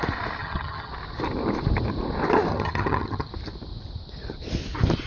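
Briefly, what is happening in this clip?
Skateboard wheels rolling over rough wet asphalt.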